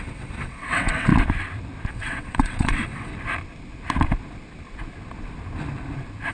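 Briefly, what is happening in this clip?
Rustling and scuffing of a hiker's clothing and gear close to the microphone as he climbs through sand and brush, broken by several sharp clicks and knocks.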